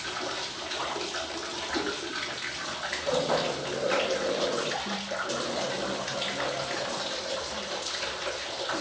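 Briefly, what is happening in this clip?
Water running steadily and splashing onto a person and a hard floor while they wash in a small bathroom.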